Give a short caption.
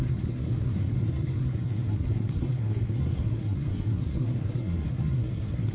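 Steady low rumble of airliner cabin noise, the engines and airflow heard from inside the cabin during the descent.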